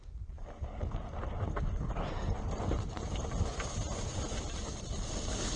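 Mountain bike riding down a loose scree trail: tyres crunching and rattling over shale stones, with many small knocks from the bike. It grows louder over the first second as the bike reaches the stony stretch, then stays loud.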